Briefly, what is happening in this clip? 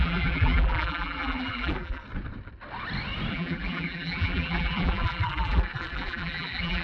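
Arrma Kraton 6S RC monster truck being driven, its brushless electric motor whining up and down in pitch with the throttle over the rough noise of the running truck.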